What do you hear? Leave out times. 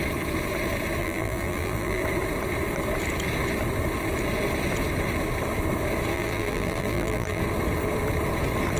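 Wind on the microphone and tyre noise on asphalt from a bicycle rolling along a paved road, growing gradually louder, with scattered light clicks.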